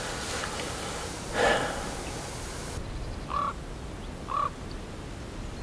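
Crow-family birds calling: a harsh call about one and a half seconds in, then two short caws about a second apart. They sound over a steady hiss that stops abruptly about halfway through.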